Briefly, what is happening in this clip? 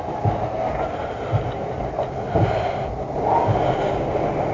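Amusement ride car in motion: a steady mechanical rumble and whir.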